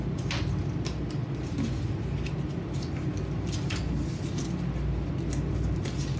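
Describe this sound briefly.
Paper strips being folded back and forth into a concertina and creased down on a tabletop: scattered soft crinkles and taps at irregular moments over a steady low hum.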